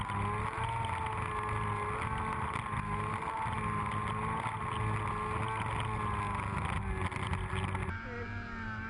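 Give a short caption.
Snowmobile engine running hard at high revs through deep powder, its pitch wavering slightly.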